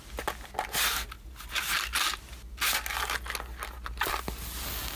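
A match struck against a matchbox several times in short rasping scrapes, followed by a steadier hiss near the end.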